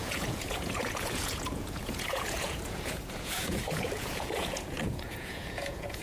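Light splashing of water beside a kayak and scattered small knocks of rod and landing net against the plastic hull as a hooked fish is brought alongside and netted.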